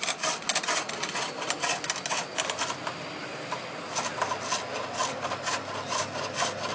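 A turning gouge cutting rough wood stock on a spring pole lathe, in a run of short scraping cuts as the treadle spins the work back and forth. This is the roughing-down stage, taking the stock to a cylinder.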